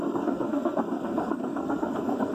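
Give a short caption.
Maytag MCT front-loading washing machine running a wash, with a loud, steady mechanical noise from the drum: the sign of a failed drum bearing.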